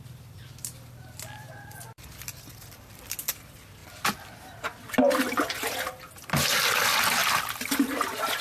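Lettuce leaves being washed by hand in a plastic basin of water: quiet at first, then loud splashing and sloshing from about five seconds in, in two long spells.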